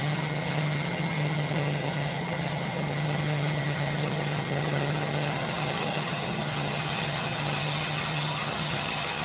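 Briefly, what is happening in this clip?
Airbus A321 taxiing, its two jet engines running steadily at low taxi thrust.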